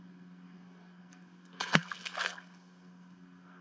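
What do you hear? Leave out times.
Steady low hum of a boat's trolling motor.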